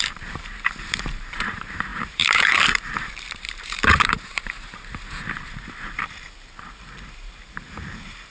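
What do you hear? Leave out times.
Someone struggling on foot through deep powder snow.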